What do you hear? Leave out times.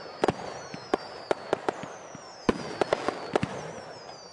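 Aerial fireworks going off in quick succession.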